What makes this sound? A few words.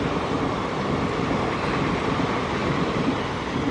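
train horn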